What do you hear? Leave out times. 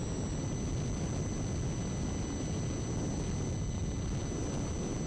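Onboard a Hobby King Wicked Wing flying-wing model, its nose-mounted motor and propeller give a steady high whine under heavy wind rush on the airframe and camera.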